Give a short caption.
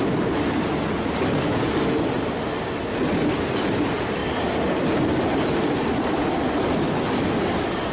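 Freight train of autorack cars rolling past: a steady, continuous noise of steel wheels running on the rails.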